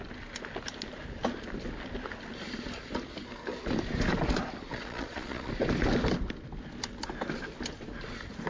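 Mountain bike riding down a rocky technical trail: tyres rolling over rock and dirt over a steady low rumble, with sharp clicks and rattles from the bike. There are two louder stretches of impacts, about four and about five and a half seconds in, as the bike drops over the rock ledges.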